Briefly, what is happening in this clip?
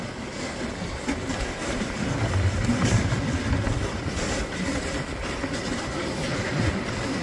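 Dog sled sliding over snow: a steady scraping rumble from the runners, with irregular small knocks and jolts as the sled bumps along.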